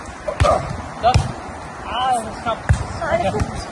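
A volleyball being struck by players' hands and forearms during a rally: three sharp hits, the last the loudest, with short shouted calls between them.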